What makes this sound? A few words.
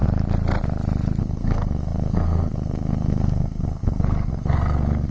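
cat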